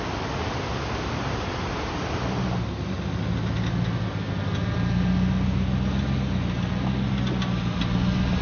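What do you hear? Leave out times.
Off-road vehicle engine running as it drives along a rough trail.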